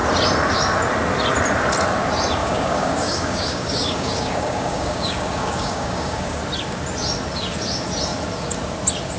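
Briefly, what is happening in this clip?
Chickadees calling with many short, high chirps throughout.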